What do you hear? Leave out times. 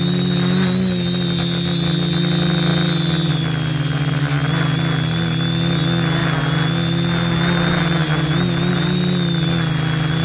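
Motor and propellers of a small radio-controlled aircraft, heard up close from its onboard camera.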